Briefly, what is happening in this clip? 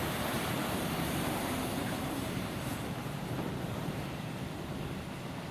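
Scania hooklift fire truck with a water tank driving past close by.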